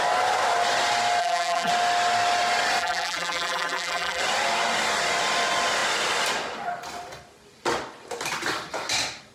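Handheld hair dryer blowing steadily with a thin whine, dropping a little in level about halfway through, then switching off about six and a half seconds in. A few short rustles and knocks follow.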